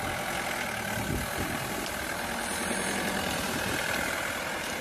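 Mahindra Bolero's diesel engine running steadily at low revs as the SUV crawls through slushy snow.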